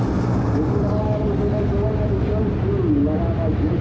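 Dirt-track modified race car engines running together: a loud, steady low rumble with wavering engine pitch.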